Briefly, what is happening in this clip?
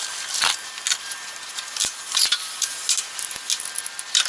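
Light metallic clicks, taps and rattles of a Chevy brake caliper being handled and fitted over the rotor onto a Dana 44 front knuckle.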